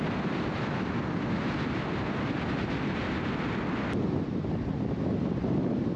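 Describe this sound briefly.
Heavy wind buffeting the microphone.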